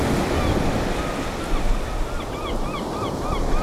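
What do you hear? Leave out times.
Ocean surf breaking and washing up the beach, with wind buffeting the microphone.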